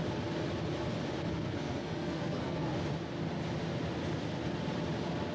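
Steady, dense din of a packed sports hall during a massed lion dance display: crowd noise and the troupes' commotion blended together, with no single sound standing out.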